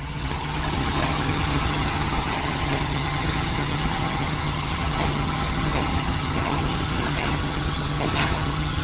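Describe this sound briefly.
JCB backhoe loader's diesel engine running steadily while it works the backhoe arm.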